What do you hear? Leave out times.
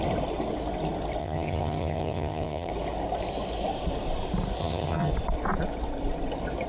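Underwater ambience on a scuba dive.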